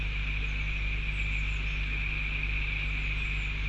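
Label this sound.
bird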